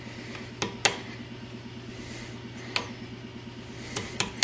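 About five sharp metallic clicks of a hand tool against a Tesla Model S Brembo brake caliper as a seized pad is worked loose, two near a second in and two close together near the end, over a steady low machine hum.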